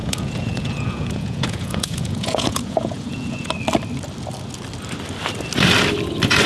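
Meat cleaver chopping green beans on a wooden slab: a scattering of sharp knocks on the wood, then a longer, louder scraping rustle near the end.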